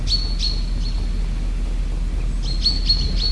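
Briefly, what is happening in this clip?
A small bird chirping.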